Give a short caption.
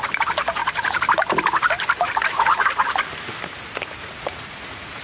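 Eggs beaten briskly with a wooden fork in a stone bowl.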